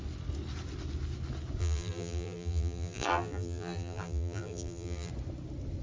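A metal frying pan knocks once, sharply, against a wooden board about three seconds in as caramel popcorn is tipped out of it, followed by a few faint clicks, over a steady low rumble.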